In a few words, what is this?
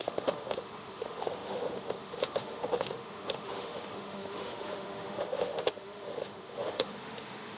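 insect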